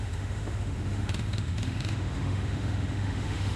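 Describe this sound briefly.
Honda Recon 250 ATV's single-cylinder four-stroke engine running steadily at low trail speed over rough dirt, with scattered clatter and knocks as the machine rides over bumps.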